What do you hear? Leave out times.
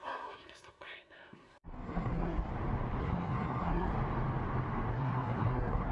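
Steady road and engine noise heard from inside a moving car.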